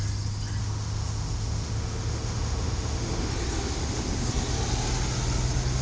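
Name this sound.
hum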